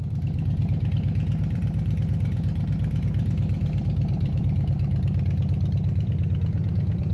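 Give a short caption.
Yamaha Road Star Warrior's big-bore V-twin, fitted with a 110 cubic inch big bore kit, running on its first start after the rebuild, with a deep sound. It comes in abruptly and runs at a steady idle.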